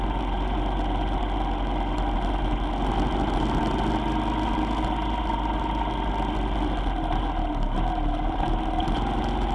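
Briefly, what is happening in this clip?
A vehicle engine running while driving on the road, its pitch slowly rising and falling with the throttle.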